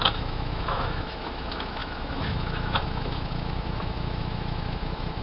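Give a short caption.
A few faint light clicks and taps of thin styrene sheet pieces being handled and set down on a cutting mat, over a steady low hum.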